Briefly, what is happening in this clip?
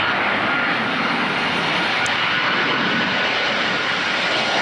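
Boeing 737-700 jet on final approach with gear down.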